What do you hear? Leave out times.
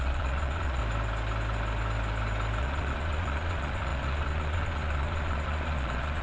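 Diesel engines of a Doosan DX55 excavator and a Thaco Forland dump truck running steadily while the excavator loads soil, with a couple of sharp knocks.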